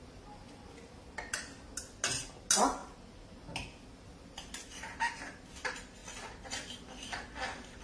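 Metal utensils clinking and scraping against a pan and a plate as spaghetti is twirled and served into a nest. There are a few sharp clinks, the loudest about two and a half seconds in, then a string of lighter taps about every half second.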